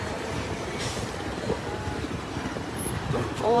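Steady low rumble and hiss of outdoor background noise, with vehicles running somewhere in the yard. A woman starts speaking near the end.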